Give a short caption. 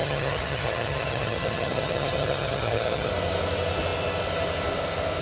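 Anycubic Kobra Max 3D printer running mid-print.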